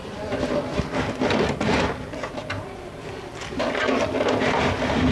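Handling noise of wires, a circuit board and plastic being moved about at the back of a CRT television: irregular rustling with light knocks and clicks, in two spells about half a second in and again near the end.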